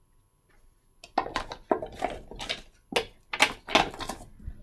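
Rummaging through a box of nail-product bottles: a string of knocks, clicks and rustles starting about a second in, with the sharpest knocks near the end.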